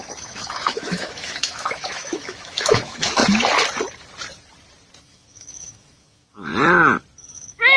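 Dry leaves and twigs rustling and crackling close to the microphone for the first few seconds, then near silence, then one short call with a rising-then-falling pitch about a second before the end.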